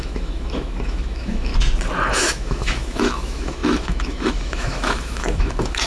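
Close-miked chewing of pizza: wet mouth clicks and crunches, roughly one every half second to a second, over a faint low hum.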